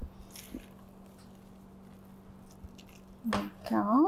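Plastic spatula scraping and stirring thick, freshly blended hummus in a stainless-steel food processor bowl: faint, soft squishing and scraping, with a short louder sound near the end.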